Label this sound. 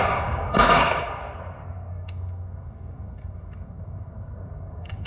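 pistol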